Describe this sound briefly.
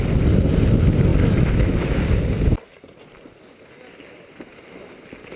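Wind rushing and buffeting on the camera's microphone during a downhill ski run, with skis scraping and hissing over packed snow.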